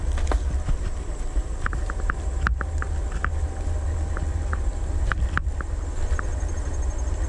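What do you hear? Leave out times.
Segway Ninebot ES1 electric kick scooter riding on asphalt, with wind rumbling on the microphone as the loudest sound.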